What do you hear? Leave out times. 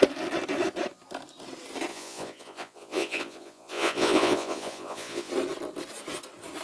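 Irregular scratching and rubbing as a plastic bulb holder is pushed and twisted into a hole in a polystyrene foam box wall.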